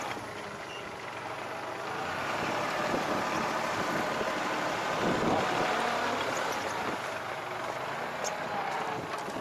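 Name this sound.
tractor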